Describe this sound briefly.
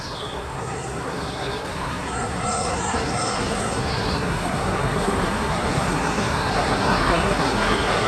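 Class 37 diesel locomotive approaching under power.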